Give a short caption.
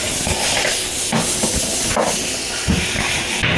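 Steady hiss of a lit gas burner under a saucepan of milk and water for chai.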